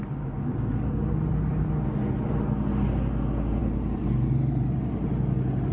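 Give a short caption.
Road traffic.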